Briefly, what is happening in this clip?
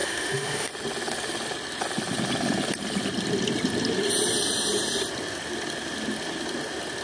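Scuba diver breathing through a regulator underwater: a short hiss on each inhale.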